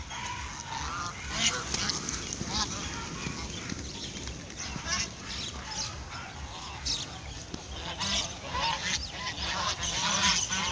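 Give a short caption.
A flock of domestic geese honking, with many calls overlapping.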